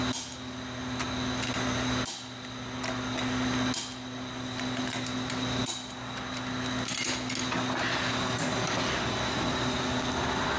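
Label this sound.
wrench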